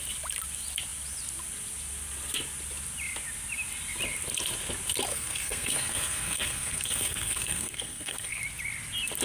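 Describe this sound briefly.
Hands swishing and lifting vegetables in a metal basin of water: irregular splashes, sloshing and dripping, over a steady high hiss.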